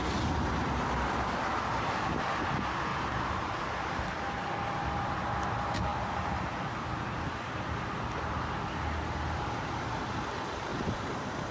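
Steady road-traffic noise and car engines beside a highway, with one sharp click about five and a half seconds in.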